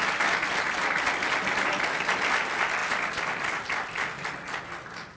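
Audience applauding, the dense clapping holding steady and then dying away over the last second or so.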